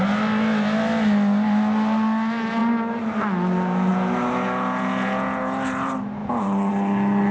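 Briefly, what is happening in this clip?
Racing car engines at high revs, pitch climbing and dropping again and again as they are driven hard through corners and gear changes.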